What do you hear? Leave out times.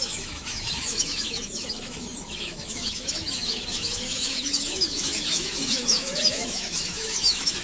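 A colony of weaver birds chattering.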